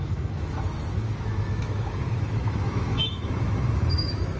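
Street traffic noise: steady hum of vehicle engines running close by, with a brief high beep about three seconds in.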